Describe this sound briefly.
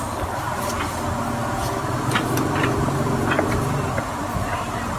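Lenovo IdeaPad Z570 laptop switched on, its cooling blower fan spinning up into a steady whir, with scattered light clicks.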